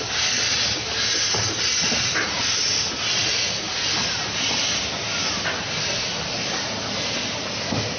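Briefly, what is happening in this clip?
Narrow-gauge steam locomotive chuffing as it pulls away, each exhaust beat a hissing puff of steam, the beats coming quicker as the train gathers speed. A few sharp clanks from the couplings or wheels are heard along with it.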